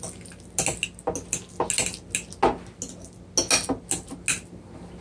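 Metal fork mashing avocado in a ceramic bowl: irregular sharp clinks and short scrapes of the fork against the bowl, starting about a second in.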